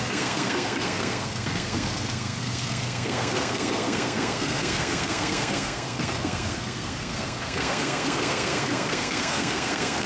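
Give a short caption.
Freight train rolling past, car after car, with wheels clattering over the rails.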